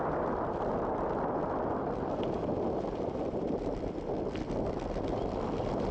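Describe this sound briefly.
Wind buffeting the microphone of a bicycle descending a mountain road at speed.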